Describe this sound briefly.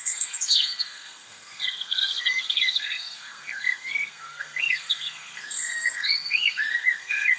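Several small birds chirping and singing at once, in many short, quick notes.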